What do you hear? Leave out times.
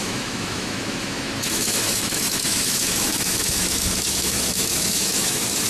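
Steady workshop noise around a beam welding machine.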